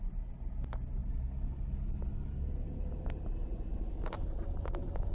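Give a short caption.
Car driving on a rough desert road, heard from inside the cabin: steady engine and road rumble with frequent sharp clicks and rattles.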